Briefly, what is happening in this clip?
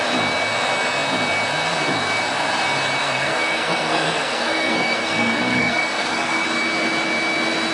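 Hoover Heavy Duty BrushVac S1137 handheld vacuum cleaner running steadily with a high motor whine and a lower hum that drops in and out, plus a few light knocks as it is moved about. Its brush bar stops when pressed against the sofa, which the owner puts down to the drive belt needing replacement.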